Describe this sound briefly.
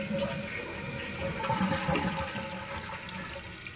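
Toilet flushing in a test after a new fill valve was fitted.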